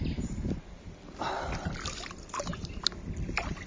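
River water sloshing and trickling against a rock at the bank. There is low rumble in the first second and a scatter of small clicks and knocks in the second half.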